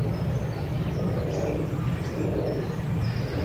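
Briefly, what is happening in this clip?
Woodland ambience: a steady low rush that swells now and then.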